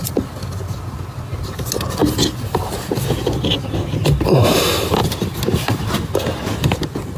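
Plastic wiring-harness connectors being handled and fitted at the accelerator pedal: scattered small clicks, taps and scrapes. About four and a half seconds in there is a brief, louder sound that falls steeply in pitch.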